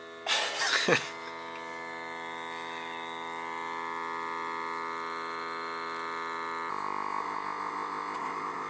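A steady electrical hum with many overtones, holding one pitch throughout. A brief louder noise breaks in during the first second, and a single faint click comes near the end.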